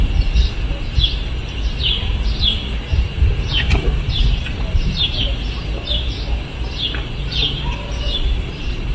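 A small bird chirping over and over outdoors, short falling notes about one or two a second, faint over a low background rumble. One sharp click about three and a half seconds in.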